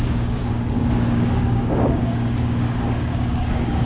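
Steady low engine drone of the parasail tow boat's motor heard over wind noise, with a brief swell about two seconds in.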